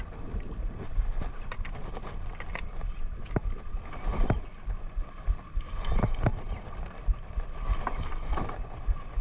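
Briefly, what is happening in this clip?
Sea water slapping against the hull of a small wooden fishing boat, with irregular knocks, and a steady low rumble underneath.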